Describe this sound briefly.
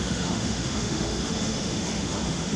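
A motor vehicle's engine running steadily.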